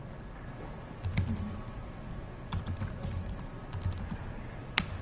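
Typing on a computer keyboard: a run of uneven key clicks that starts about a second in.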